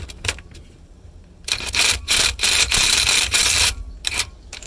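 Ratchet wrench clicking as a spark plug is backed out of the engine's cylinder head: a few single clicks, then a loud run of rapid clicking over about two seconds near the middle.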